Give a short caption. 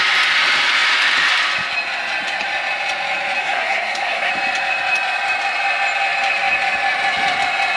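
Model trains running round a layout, with a steady rolling and running sound that swells and fades as they pass.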